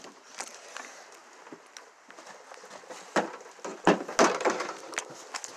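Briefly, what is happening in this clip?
Handling noise of a phone being carried about: rustling and scraping against clothing and the microphone.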